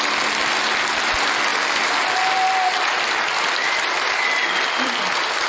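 An audience applauding steadily.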